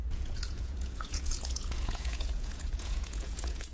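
Close-miked ASMR eating of sauce-glazed roast chicken: a dense run of crisp crunches and wet, sticky chewing clicks.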